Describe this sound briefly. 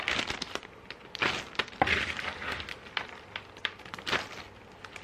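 Zip-top plastic bag crinkling and rustling as handfuls of chocolate-coated Rice Chex cereal are dropped into it, in a run of short, irregular crackles.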